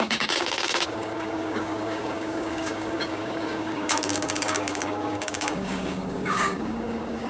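Steel cleaver chopping rapidly on a plastic cutting board, mincing raw shrimp: a fast run of sharp knocks, about eight a second, that stops about half a second in. A second run of quick knocks follows about four seconds in.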